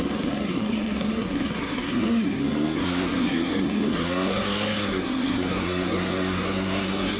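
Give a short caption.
Dirt bike engine running under way at trail speed, its pitch rising and falling with the throttle.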